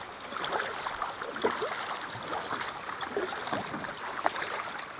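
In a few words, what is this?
canoe paddle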